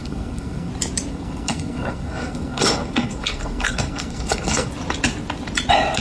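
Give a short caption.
Close-miked eating: a person biting and chewing pieces of spicy braised carp, with irregular wet mouth clicks and smacks.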